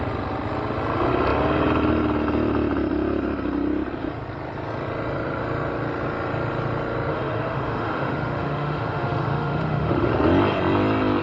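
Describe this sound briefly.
Dirt bike engine running, its revs rising and falling again and again as it is worked over rock ledges.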